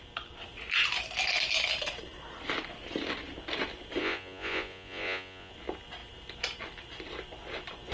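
Close crunch of a bite into a Lay's potato chip about half a second in, then chewing, with short crunches about twice a second that fade away. A sharp click comes near the end.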